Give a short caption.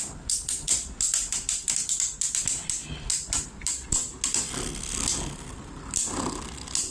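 Two Beyblade spinning tops battling in a plastic stadium.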